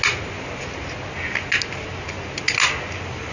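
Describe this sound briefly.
Round plastic air-conditioning vent from a coach being worked by hand, its flap and swivel clicking: about a dozen sharp plastic clicks at irregular intervals, some in close pairs.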